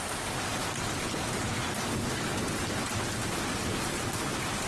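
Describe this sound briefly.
Steady rain falling, an even hiss throughout.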